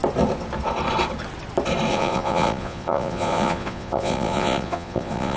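A coin scraping the coating off a scratch-off lottery ticket, in repeated rasping strokes with a few sharp clicks between them.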